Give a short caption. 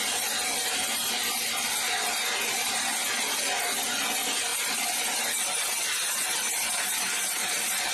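Horizontal band sawmill running steadily, its band blade cutting lengthwise through a large log, an even machine noise with a faint steady hum.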